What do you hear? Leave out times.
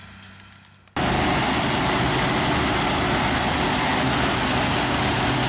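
A Steyr tractor engine running steadily.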